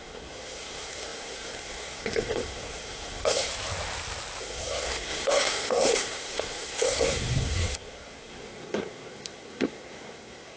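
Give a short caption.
Wooden spoon stirring and scraping bulgur in a frying pan over a wood fire, with sizzling and sharp knocks of the spoon against the pan.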